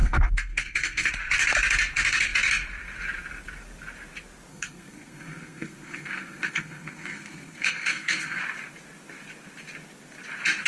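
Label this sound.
paintball marker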